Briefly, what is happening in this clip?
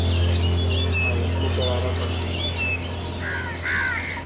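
Many small birds chirping and twittering over a steady low hum.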